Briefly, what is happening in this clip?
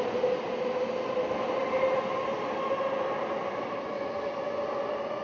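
Taiwan High Speed Rail 700T bullet train pulling out along the platform, its electric traction motors giving a whine that rises steadily in pitch as it gathers speed, over the rumble of the moving cars.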